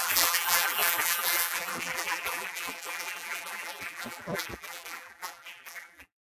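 A small audience applauding, many hand claps together, loudest at first and thinning out over about six seconds, then cutting off abruptly to dead silence.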